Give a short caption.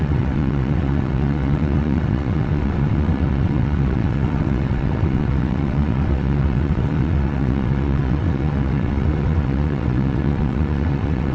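Steady cabin noise of a jet airliner descending toward landing, heard inside the cabin by the window: a low, even rush of engine and airflow with a faint steady tone running through it.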